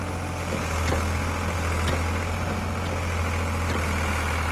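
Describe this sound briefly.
Ford 555 backhoe-loader's engine running steadily at a low, even speed while the machine moves and works its hydraulics.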